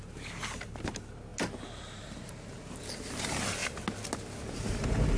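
A car engine running at idle, with a few sharp clicks and knocks of someone climbing into the car and handling the door. About four and a half seconds in, the low rumble grows louder as the sound comes from inside the cabin.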